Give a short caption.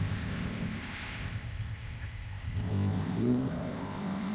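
Jeep Wrangler engine revving up and down several times as its tyres spin and churn through deep mud, throwing up slurry.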